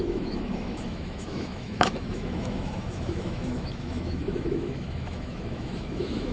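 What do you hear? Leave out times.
Pigeons cooing in low murmurs several times.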